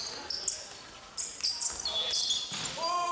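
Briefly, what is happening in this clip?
Basketball bounced and dribbled on a hardwood gym floor during a game, with short sneaker squeaks and shouted calls ringing in a large hall.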